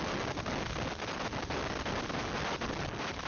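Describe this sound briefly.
Heavy wind noise rushing over the microphone of a phone held out from a moving motorcycle, a loud steady rush.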